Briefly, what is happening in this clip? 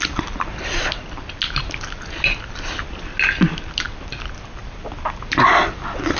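Close-up chewing of spicy chicken noodles.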